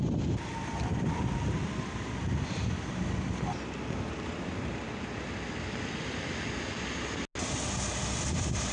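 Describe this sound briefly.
Outdoor street ambience: wind buffeting the microphone and traffic noise.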